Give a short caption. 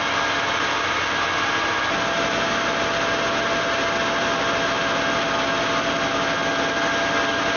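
Enco metal lathe running steadily with its tool cutting an aluminum pulley blank.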